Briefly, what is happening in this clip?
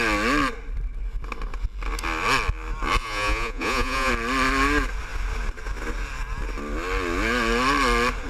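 1998 Honda CR500's 500cc two-stroke single-cylinder engine revving hard and dropping off again and again as the bike is ridden round a motocross track, with a steady low rumble of wind on the helmet camera. It is running a richer test jetting (185 main jet, needle clip one from the bottom), which the rider found less clean than his later setting.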